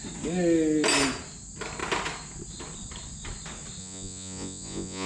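Hand tools clanking and clinking as wrenches are picked through and tried on bolts. One loud metallic clank comes about a second in, with lighter rattles later, over a steady high chirring of insects. A brief hum from a person's voice comes near the start.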